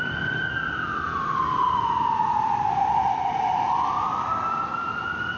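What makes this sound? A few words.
police siren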